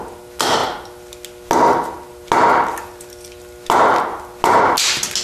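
Small hatchet chopping the corners off a freshly split billet of hard, wet locust wood held upright on a stump: about six sharp chops at uneven intervals, each trailing off briefly.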